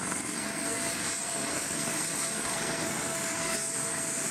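Air ambulance helicopter running on the ground before take-off: a steady rotor and turbine noise with a constant high whine.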